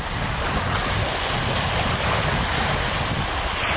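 Steady rush of wind and water noise, with wind buffeting the microphone in low rumbles.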